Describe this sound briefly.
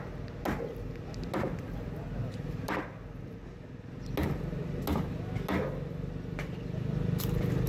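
A large knife chops through a yellowfin tuna's bony frame on a wooden table.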